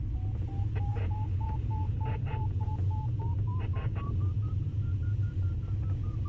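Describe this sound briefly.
A glider variometer's audio tone slides slowly up and down in pitch, its pitch following the sailplane's climb and sink.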